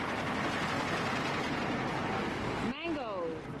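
Heavy truck driving past close by: a loud, steady rush of engine and road noise that stops abruptly about three seconds in.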